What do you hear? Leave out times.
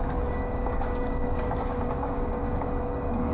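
City bus driving along a street, heard from the driver's cab: engine rumble and road noise.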